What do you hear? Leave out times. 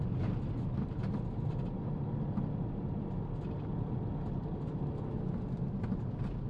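Motorhome cab noise while driving: a steady engine and tyre drone, with a few short knocks and rattles from bumps in the road.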